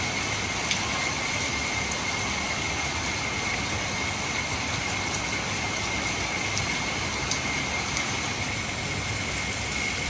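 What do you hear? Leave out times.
Steady rain falling on an open tiled rooftop, an even hiss with scattered sharper ticks of single drops.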